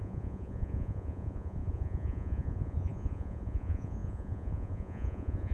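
Outdoor ambience: a steady low rumble, with faint bird calls now and then.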